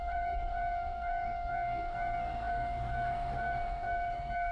Beside the railway crossing, A train traveling through, Very hot weather, Traffic Sound